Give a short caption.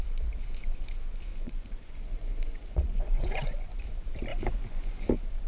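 Muffled water noise picked up by a camera held underwater: a steady low rumble with scattered clicks and knocks.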